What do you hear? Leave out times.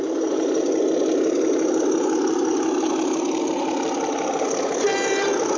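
ESU LokSound Hifi sound decoder playing a Class 31 diesel locomotive's engine through the model's small speaker.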